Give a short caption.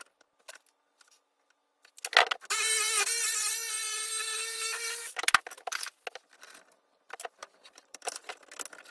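Clicks, scrapes and rattles of metal conduit, fittings and wires being worked into an electrical panel.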